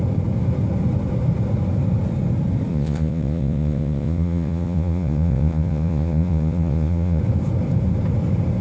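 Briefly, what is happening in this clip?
Steady low road and engine noise of a Jeep driving along a paved road, heard from inside the cabin.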